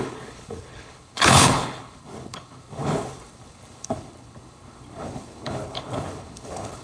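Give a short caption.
Metal tools clicking and scraping on a paper shredder's steel cutter shaft as a screw is worked on.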